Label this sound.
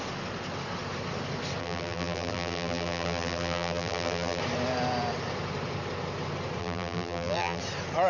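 vehicle engine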